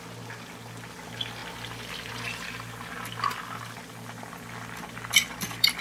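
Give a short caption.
Hot oil sizzling steadily under a whole chicken frying in a pan as it is turned over.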